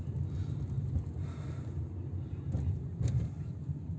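A steady, fluctuating low rumble with no clear pitch, and a brief sharp click about three seconds in.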